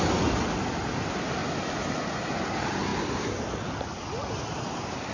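Steady rush of water where a fast, muddy river pours over a shingle beach into breaking sea surf, a little louder at first and easing slightly about a second in.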